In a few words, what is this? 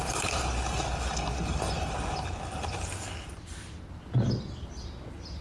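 meat grinder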